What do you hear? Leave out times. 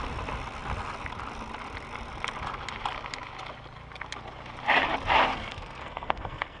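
Mountain bike descending a loose, rocky singletrack, with wind noise rumbling on the camera's microphone and tyres and frame rattling over stones.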